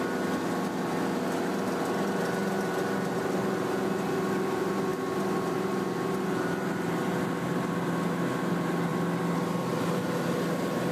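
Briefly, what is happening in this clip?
Hughes 300 helicopter's piston engine and rotors running steadily in flight, heard from inside the cabin as a loud, even drone with a few held tones.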